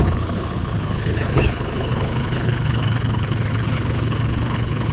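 Boat's outboard motor idling with a steady low hum.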